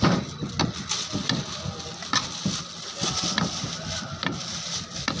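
A long knife cutting through a soft white slab on a plate, the blade tapping against the plate in short, irregular sharp clicks.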